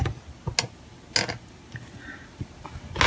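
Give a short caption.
Light plastic clicks and taps from handling a Stamparatus stamping platform.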